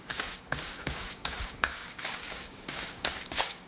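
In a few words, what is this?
brush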